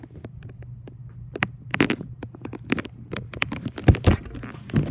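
Pink slime being squished and poked, giving irregular small clicks and squelches, with two louder knocks near the end.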